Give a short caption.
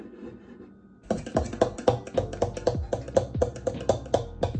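Metal utensil stirring in a stainless steel mixing bowl.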